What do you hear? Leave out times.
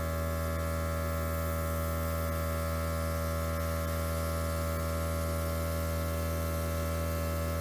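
Airbrush air compressor running with a steady, loud hum, and over it a steady hiss of air from the airbrush spraying paint.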